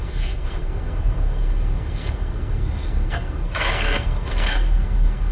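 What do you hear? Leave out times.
Scraping and rubbing by hand on the hardened cement roof of a model house, in a series of short strokes.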